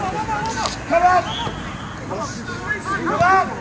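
Players' voices shouting and calling to one another across an outdoor football pitch during play.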